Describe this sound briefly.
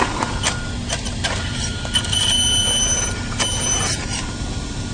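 Brushless electric drive of a 1/16 Traxxas Summit RC truck running out of sight, a steady high-pitched whine that cuts in and out, with scattered clicks and knocks from the truck.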